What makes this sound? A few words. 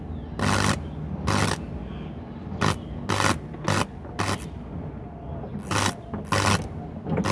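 electric arc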